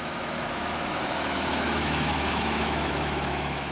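Mitsubishi diesel light truck driving past: engine running and tyres on the road, growing louder to a peak about halfway through, then fading as it moves away.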